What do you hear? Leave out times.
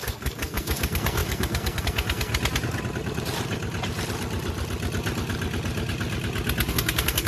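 Two-wheel walk-behind tractor's single-cylinder diesel engine chugging steadily as it pulls a trailer along a rough dirt track.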